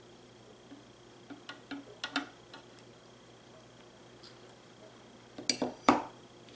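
Metal pieces clinking against a glass jar and knocking on a tabletop as electrodes are handled and swapped. There are a few light clinks about one and a half seconds in, then a louder quick cluster of knocks near the end.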